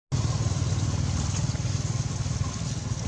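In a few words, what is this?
motor vehicle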